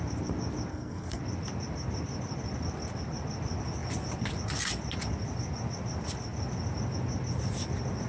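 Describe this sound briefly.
Crickets chirping in a steady, fast-pulsing high trill over a low background haze of noise.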